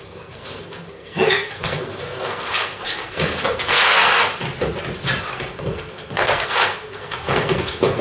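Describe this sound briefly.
Two Shetland sheepdogs play-fighting: a string of short, sharp dog noises and scuffles of paws on a leather sofa.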